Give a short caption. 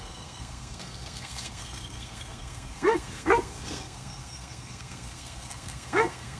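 A dog barking.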